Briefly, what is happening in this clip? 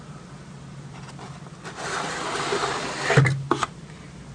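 Cardboard insert tray being slid up and lifted out of a packaging box.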